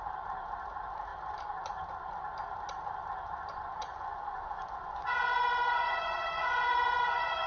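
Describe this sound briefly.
Sound module speaker of a Tamiya 1/14 Scania RC truck (Servonaut SM7) playing a steady simulated diesel idle.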